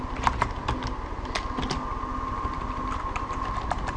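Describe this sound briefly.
Computer keyboard typing: irregular runs of keystrokes with short pauses, over a faint steady hum.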